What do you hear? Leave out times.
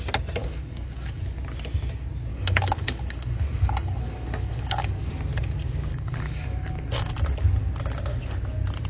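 Ratchet wrench clicking in short, irregular strokes, with scattered metal clicks, as the bolt holding the new intake VANOS solenoid is tightened. A steady low rumble runs underneath.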